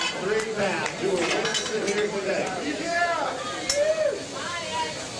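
Overlapping chatter of several people talking at once, with scattered light clinks and knocks.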